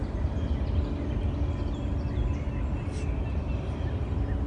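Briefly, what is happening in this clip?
Swamp ambience: scattered bird chirps and calls.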